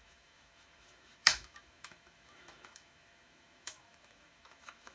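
Plastic clicks and snaps from a blue plastic pry tool levering apart the Casio CQ-1 calculator's black and silver plastic case halves. One sharp snap about one and a half seconds in, as a push clip lets go, is followed by lighter clicks and taps.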